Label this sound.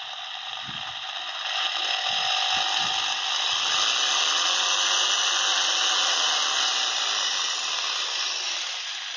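jigsaw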